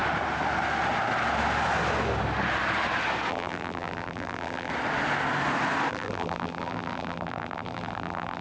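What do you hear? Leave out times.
Road traffic, with vehicles swelling past one after another in a steady rushing noise.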